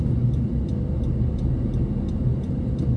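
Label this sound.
car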